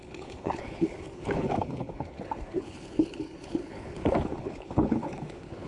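Water sloshing and splashing in a plastic basin as hands lift washed potatoes out of it and into a cooking pot, in irregular bursts.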